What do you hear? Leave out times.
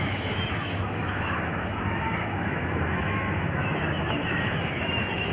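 Outdoor ambience: small birds chirping in the background over a steady low background noise.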